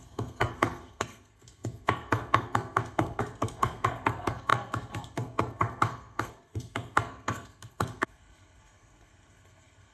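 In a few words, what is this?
cleaver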